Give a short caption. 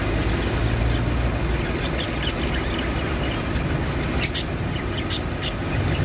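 Pet budgerigars chirping and chattering in short high calls over a steady low rumble of street traffic.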